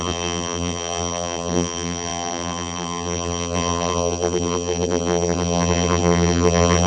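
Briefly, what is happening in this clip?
Single-turbine light helicopter of the HAL Cheetah type: a steady high turbine whine over rotor noise as it lifts off and flies away.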